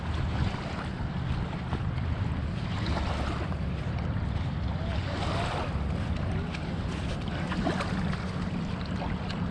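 Wind buffeting the microphone as a steady low rumble, over small waves lapping at the shore, with faint distant voices.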